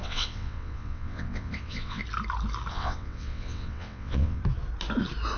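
Close-up eating sounds: wet chewing and smacking of someone eating fish cake in a saucy stew, with scattered small clicks and one sharp knock about four seconds in.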